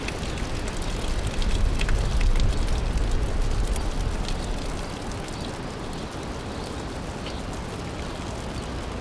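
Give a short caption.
Steady rain falling.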